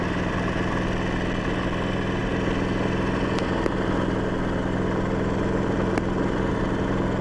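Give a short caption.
Harley-Davidson Sportster 1200's air-cooled V-twin engine running steadily while riding, heard from on the bike.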